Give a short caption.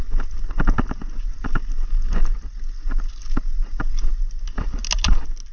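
Small campfire of dry brush and twigs catching and crackling: irregular pops and snaps throughout.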